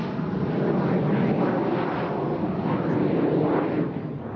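Dassault-Dornier Alpha Jets flying overhead in a climbing formation, with the steady rushing noise of their twin turbofan engines.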